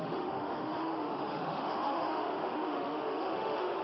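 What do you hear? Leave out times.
Several winged sprint cars' V8 engines racing around a dirt oval, their engine notes overlapping and swelling and falling in pitch as the cars come past and go away.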